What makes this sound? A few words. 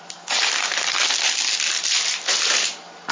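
plastic bag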